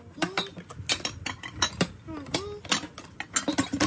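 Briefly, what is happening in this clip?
Ceramic dinner plates clinking and knocking against each other as they are lifted out of their packaging and stacked.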